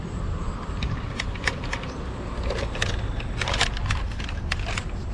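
Sharp plastic clicks and rattles of a Nerf blaster being handled and reloaded, scattered irregularly with a small cluster about three and a half seconds in, over a steady low rumble.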